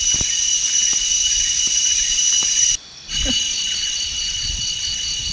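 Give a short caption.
Tropical forest insects calling: a steady high, shrill chorus of several constant tones with a fast pulsing call over it. Beneath it there is an uneven low rumble.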